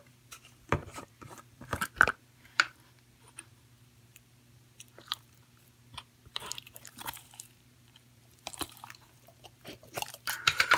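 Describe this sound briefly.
Slime being squished and pulled by hand, making scattered sticky clicks and pops.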